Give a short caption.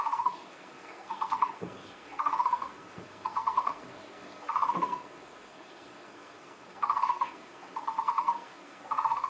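Taiwan barbet calling.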